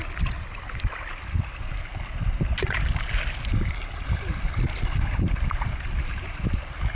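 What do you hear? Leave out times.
Shallow seawater sloshing and gurgling at the shoreline, with irregular low thumps and scattered clicks.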